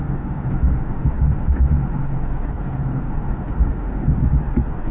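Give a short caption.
Steady low background rumble with a mains-like hum, uneven low thumps and a few faint clicks.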